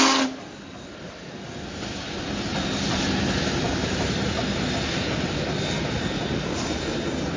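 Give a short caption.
Chime whistle of Union Pacific Big Boy 4014 steam locomotive sounding three long blasts, each longer than the one before.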